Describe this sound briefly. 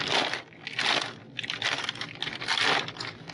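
Doritos snack bags crinkling and rustling as they are handled and torn open, in irregular bursts with short pauses.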